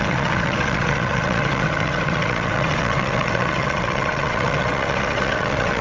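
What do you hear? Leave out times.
Vintage Fiat Som 50 tractor engine running steadily under load while pulling a Stoll sugar-beet harvester, with the harvester's lifting and elevator machinery running along with it. The sound stays even throughout, with no change in engine speed.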